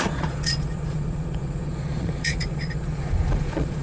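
Chrome steel socket extensions clinking against each other and being set down on a counter: a sharp knock, then a few ringing metallic clinks and lighter knocks.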